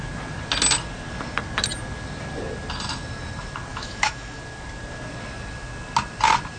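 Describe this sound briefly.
Small steel parts of a dismantled oil pressure regulator, a spring, valve and circlip, clinking against an aluminium tray as they are handled: a scatter of sharp metallic clinks.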